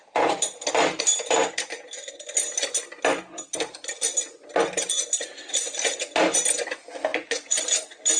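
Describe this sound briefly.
Hand socket ratchet clicking in irregular short runs, with metal-on-metal clinks and clanks of the socket and handle against the steel bench vise as its screw and nut are tightened up during reassembly.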